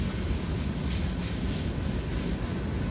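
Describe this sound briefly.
Freight train cars (tank cars, covered hoppers and boxcars) rolling steadily past: a continuous low rumble of steel wheels on rail with scattered clacks over the rail joints.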